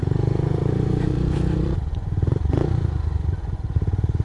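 Motorcycle engine running at low speed on a rough dirt trail, its even firing pulses clear throughout. The engine note drops about one and a half seconds in, and there are a few light knocks.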